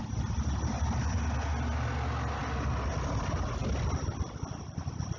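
A car driving past on a wet street: a low engine and tyre rumble with tyre hiss that swells, peaks midway and fades away, over the sound of falling rain.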